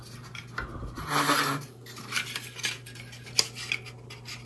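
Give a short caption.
Hard plastic model-kit parts of a Saturn V rocket clicking and rubbing as they are handled and fitted together.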